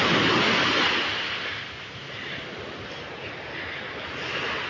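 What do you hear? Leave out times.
Small waves washing onto a sandy shore.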